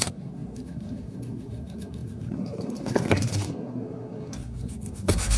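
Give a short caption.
Kitchen food-prep handling sounds: three bouts of scraping and rustling.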